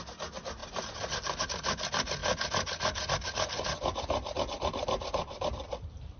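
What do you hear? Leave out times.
A carrot being grated on a metal box grater: quick, even rasping strokes in two long bouts with a short pause between them.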